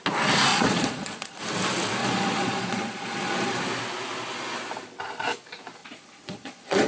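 A heavy rough-sawn wooden plank being slid along saw tables: a long, steady scraping rub of wood on the table surface lasting several seconds. Near the end come two sharp knocks.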